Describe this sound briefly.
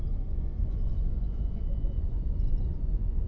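New Flyer city bus under way, heard from inside the cabin: a steady low engine and road rumble.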